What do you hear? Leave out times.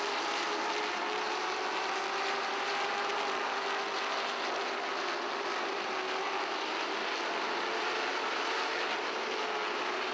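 A pack of pro race trucks with Chevrolet crate V8 engines running at race speed around a short asphalt oval. It makes a steady, loud engine drone whose pitch rises and falls as the trucks come round and pass.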